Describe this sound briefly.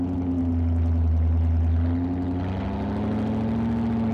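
V8 engine swapped into a small vintage tractor, breathing through open upright stack exhausts, running steadily under load while pulling a cultivator through soil.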